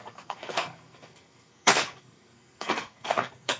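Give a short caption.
Craft supplies in plastic packaging rustling and knocking as they are rummaged through: a run of irregular clicks and knocks.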